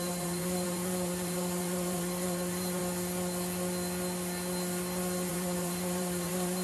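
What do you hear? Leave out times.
Electric random orbital sander running steadily on a wooden door, a hum with a hiss of sandpaper on wood.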